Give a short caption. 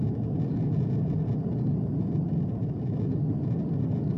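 Cabin noise of an Airbus A340-300 climbing after takeoff: a loud, steady low rumble of its four CFM56 engines and the air rushing along the fuselage, heard from a window seat over the wing.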